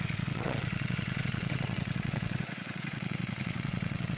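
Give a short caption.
Ducati Panigale V4's 90-degree V4 engine idling steadily.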